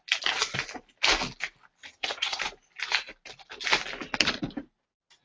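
Foil wrapper of a Topps jumbo pack of trading cards crinkling and tearing as it is pulled open, a string of rustling crackles that stops about four and a half seconds in.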